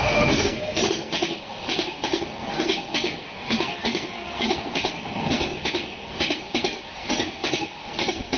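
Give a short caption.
Indian Railways express train passing at speed.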